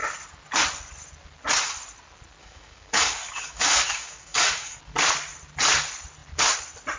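Machete slashing through wet undergrowth while clearing brush: a run of quick swishing cuts, about nine strokes, settling into a steady rhythm of a little over one a second after a short pause.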